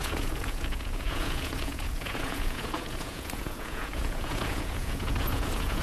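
Mountain bike (a Canyon Strive) riding down a dirt trail: tyres rolling over dirt and dry leaves, with scattered clicks and rattles from the bike over bumps and a sharp knock about one and a half seconds in. Wind rumbles low on the camera microphone.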